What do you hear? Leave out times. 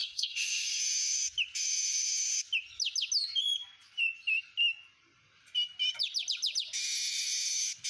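Male weaver bird (manyar) singing.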